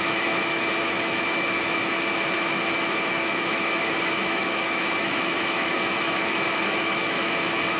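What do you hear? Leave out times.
Vacuum nozzle held at the cutter runs together with a CNC-converted Central Machinery milling machine cutting a graphite mold. A loud, unbroken drone with a few constant pitched tones in it.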